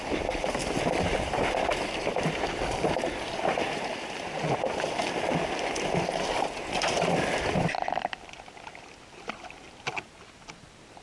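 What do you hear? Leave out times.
Footsteps pushing through tall dry grass and reeds in a marsh, with stems swishing and snapping underfoot.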